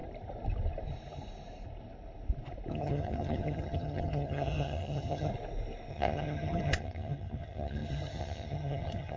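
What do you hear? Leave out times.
Muffled, churning rush of water with gurgling bubbles, heard from underwater through an action-camera housing.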